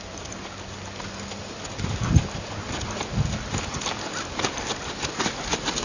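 Horse's hooves thudding on a soft dirt arena, the hoof falls plainest from about two seconds in, with light clicks and rustles building toward the end.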